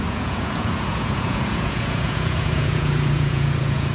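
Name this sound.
vehicle engine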